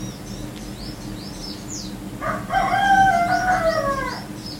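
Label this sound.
rooster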